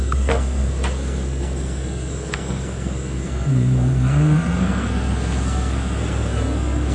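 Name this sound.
door latch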